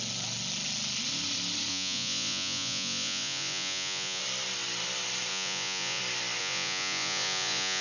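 Blown engine of a two-wheel-drive Chevrolet pulling truck revving in a few short swells, then held steady at high rpm with a slight waver as the truck starts its pull against the sled.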